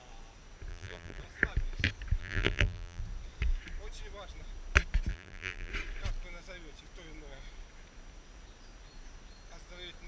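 A man's voice, indistinct, with a run of sharp knocks and thumps against the microphone in the middle and a low rumble underneath.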